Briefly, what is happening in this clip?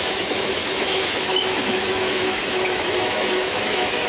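Freight cars of a passing Norfolk Southern train rolling by at close range: covered hoppers, a gondola and a tank car. A steady rumble and rattle of steel wheels on rail runs throughout.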